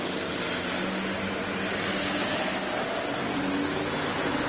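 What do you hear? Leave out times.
City street traffic: cars driving through an intersection, a steady wash of tyre and engine noise with faint engine tones coming and going.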